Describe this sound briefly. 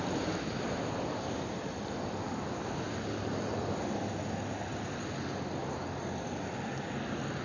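Jet engines of a Boeing 787 airliner running as it rolls along the runway: a steady rushing noise with a low hum.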